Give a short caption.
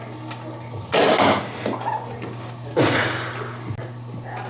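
Spring-powered Nerf blasters firing, a sharp snap with each shot.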